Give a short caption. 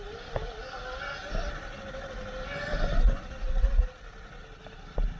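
Sur-Ron electric dirt bike running along a bumpy dirt trail: its motor whines, the pitch rising and falling as the rider speeds up and slows down, over repeated low knocks from the trail bumps.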